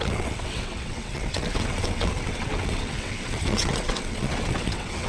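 Mountain bike descending a dirt singletrack: tyres rolling over loose dirt and the bike's frame and drivetrain rattling, with many scattered clicks and knocks over a steady low rumble of wind and vibration on the camera.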